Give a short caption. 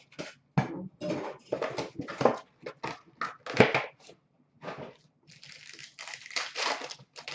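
Trading card packs being handled and opened by hand.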